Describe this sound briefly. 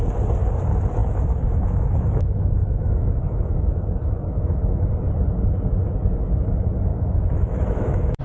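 Daihatsu Atrai 660cc turbo kei van driving along a gravel road, heard from an outside-mounted camera: a steady low rumble of engine and tyres on gravel, with wind buffeting the microphone.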